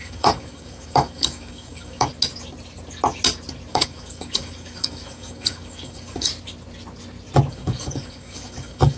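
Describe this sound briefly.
Carving knife cutting into a wooden board by hand, a series of sharp, irregularly spaced snaps and clicks as the blade bites and chips split off.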